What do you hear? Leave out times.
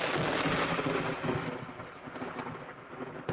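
Thunder: a sudden crack a moment in.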